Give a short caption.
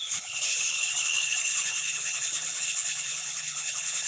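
Bullock-driven wooden kharas flour mill squealing as it turns.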